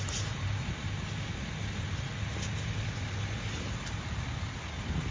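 A nearby vehicle engine idling steadily with a low hum. Faint rustling of tools and bag fabric being handled comes and goes over it.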